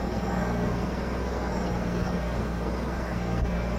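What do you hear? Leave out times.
Kubota BX23S compact tractor's three-cylinder diesel engine running steadily while the backhoe hydraulics lift a tree stump.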